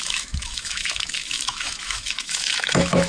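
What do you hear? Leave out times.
A trowel scraping and turning wet cement mix in a metal wheelbarrow.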